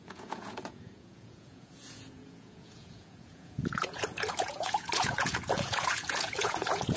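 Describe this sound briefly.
Water in a plastic tub being swished and splashed by hands washing a mud-covered plastic toy.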